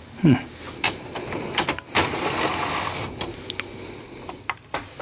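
Plastic front output tray of an Epson XP-600 inkjet printer being pushed by hand against its resistance shaft: a few clicks, then a sliding rasp of about two and a half seconds with faint squeaks. The tray is not motorized.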